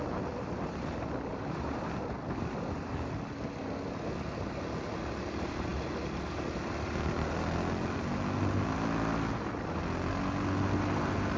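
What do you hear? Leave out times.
Freshly rebuilt WR 450 dirt bike's single-cylinder four-stroke engine being ridden, revving up and easing off several times as it accelerates, with steady wind rush on the microphone.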